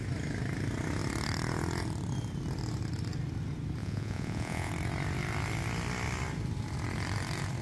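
Motorbike traffic: a steady low rumble of many motorbike engines, with single bikes revving or passing close by about one and a half seconds in and again around four and a half to six and a half seconds in.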